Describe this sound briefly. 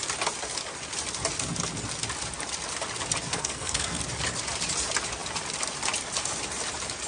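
Hail and rain falling steadily on a wooden deck and patio furniture: a dense, unbroken mass of tiny ticks and hiss.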